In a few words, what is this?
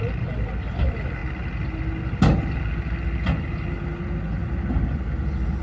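dump truck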